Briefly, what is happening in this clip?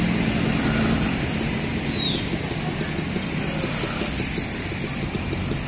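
Street traffic: cars and motorcycles passing on the road, engines running and tyres on the tarmac.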